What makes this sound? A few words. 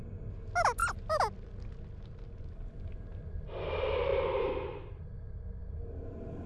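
squeak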